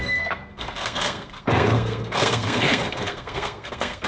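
Metal clatter and scraping of an oven's wire rack as a foil-covered casserole dish is slid onto it, in a short burst at first and a longer stretch in the middle.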